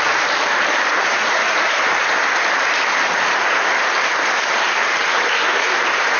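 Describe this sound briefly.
Audience applauding steadily, the clapping sustained without a break.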